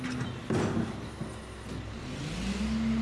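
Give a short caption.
Crane Carrier garbage truck's diesel engine.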